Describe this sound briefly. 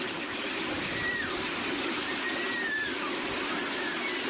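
Miniature railway train running, its wheels rumbling and clattering steadily on the rails.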